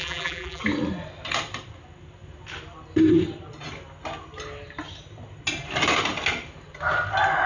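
Water poured from a plastic jug into a wok of duck pieces, followed by a metal spatula scraping and knocking against the wok as the meat is stirred, with one loud knock about three seconds in.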